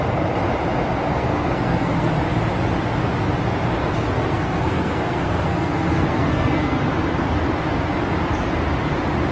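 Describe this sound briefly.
Electric commuter train of the SRT Red Line running past.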